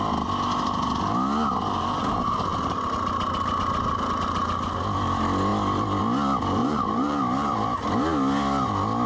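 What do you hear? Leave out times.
A TM EN300 two-stroke dirt bike engine being ridden, its revs rising and falling again and again with the throttle.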